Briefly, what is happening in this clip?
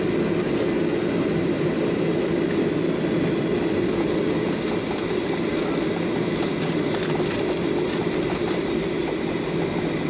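Cabin noise inside a Boeing 737-800 taxiing: the CFM56 engines at taxi power give a steady hum with a faint whine, over the low rumble of the aircraft rolling along the taxiway.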